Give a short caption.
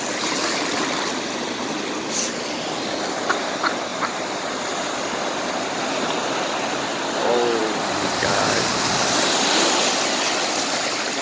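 Floodwater rushing and splashing across a flooded street, a steady, even wash of running water.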